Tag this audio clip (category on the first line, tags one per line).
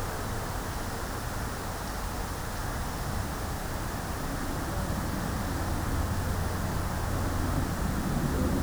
Soundscapes > Nature
alice-holt-forest
artistic-intervention
Dendrophone
nature